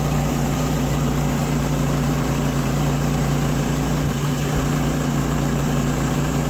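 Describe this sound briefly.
Small gasoline engine of a Norwood PM14 portable bandsaw mill running steadily under load while its band blade saws through a wooden cant.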